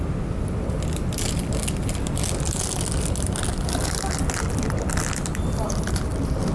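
Rustling and crackling handling noise on the microphone over a steady low rumble, the crackles coming thick from about a second in until near the end.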